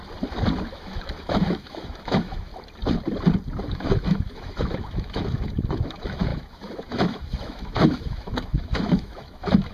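Flat-bottomed Puddle Duck Racer sailboat's hull slapping and splashing through wind-driven chop, irregular knocks several times a second, with wind buffeting the microphone.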